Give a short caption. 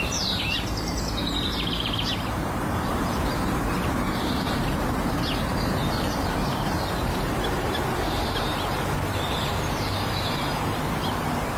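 Outdoor ambience: birds chirping and calling in short scattered bursts over a steady low background noise.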